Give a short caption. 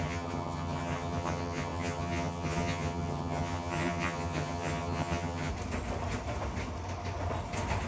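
Narrow gauge railway carriage running along the line, heard from inside: a steady low rumble with frequent rattling and clicking from the wheels and bodywork.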